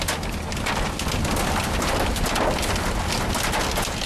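Dime-sized hailstones striking a moving vehicle, irregular sharp clicks and knocks several times a second, over a steady low rumble of road noise.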